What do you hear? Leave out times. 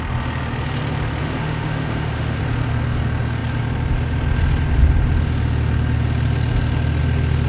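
2024 Toyota Land Cruiser's engine, a 2.4-litre turbocharged four-cylinder hybrid, running at low speed as the SUV crawls off-road.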